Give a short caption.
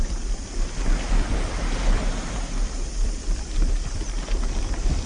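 Wind buffeting the microphone.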